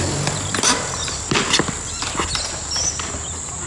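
Footsteps and a skateboard knocking and clacking on concrete: scattered light taps and knocks, the loudest about one and a half seconds in. A steady high-pitched tone runs underneath.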